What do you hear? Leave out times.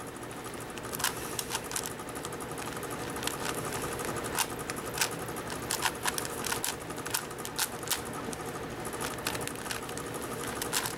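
5x5 plastic puzzle cube being turned fast in a speedsolve: rapid, irregular runs of clacking and clicking as the layers snap round, over a steady background hum.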